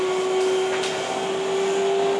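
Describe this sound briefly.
Keihan 3000 series electric train running, heard from on board.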